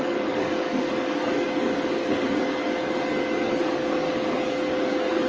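Steady hiss of a small torch flame burning hydrogen gas from a running multi-plate electrolysis cell, over a steady electrical hum.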